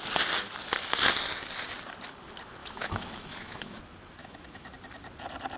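Dry leaf litter crackling and crunching under footsteps, loudest in the first second and a half, then fading.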